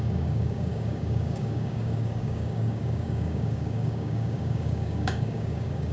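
A steady low mechanical hum, even in level throughout, with one sharp click about four and a half seconds in.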